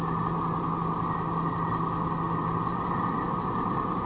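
Heavy diesel engine running steadily at idle, a constant even drone.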